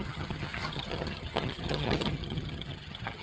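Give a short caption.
Mountain bike rattling and clattering over rocks and roots on a dirt forest trail, with many sharp knocks from the frame and components and tyre noise on the ground.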